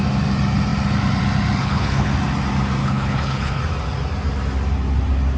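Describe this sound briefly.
Ford F-350 Super Duty pickup's engine idling, a steady low hum.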